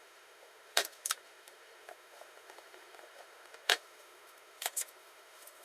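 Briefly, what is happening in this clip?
Food preparation sounds on a kitchen counter.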